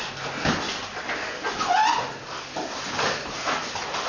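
Two grapplers' bodies and clothing scuffing and shifting on foam mats, with hard breathing in repeated noisy rushes, and a short high rising whine about two seconds in.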